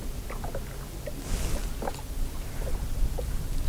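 Lake water lapping and slapping in small irregular splashes against the hull of a drifting fishing boat, over a low steady rumble of wind.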